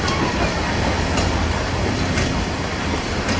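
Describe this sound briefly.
Narrow-gauge passenger train running slowly, heard from aboard the carriage.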